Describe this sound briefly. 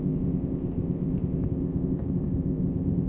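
Steady, even rumble of an Airbus A330 cabin on approach, mostly engine and airflow noise heard from a window seat over the wing.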